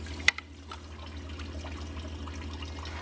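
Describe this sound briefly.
Engine coolant pouring and trickling out of a freshly disconnected expansion-tank hose into a drain pan.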